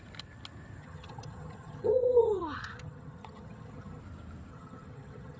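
A small knife tapping and scraping against mussel shell and pearls, a few sharp clicks, then about two seconds in a single loud pitched call that rises and then falls.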